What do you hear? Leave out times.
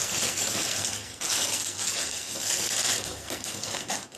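Clear plastic wrapping crinkling and rustling as a packed pedestal fan's guard and blades are handled and unwrapped, with the cardboard box rubbing and scraping.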